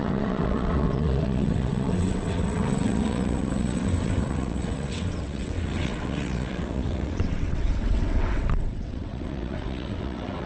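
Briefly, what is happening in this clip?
Helicopter flying overhead, its rotor making a steady low thudding drone.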